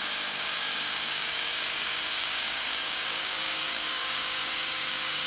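Ryobi P239 brushless impact driver hammering at a steady full-trigger pace, driving a 10-inch TimberLOK screw down into a wooden stump.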